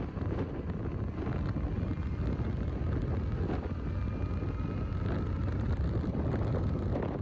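Wind buffeting the microphone of a rider on the move, loud and steady, over the low drone of a motor scooter's engine and tyres on the road.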